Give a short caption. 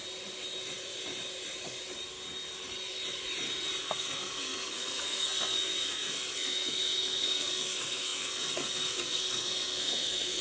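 Electric hand mixer running steadily, its beaters whipping eggs and sugar into sponge-cake batter in a glass bowl.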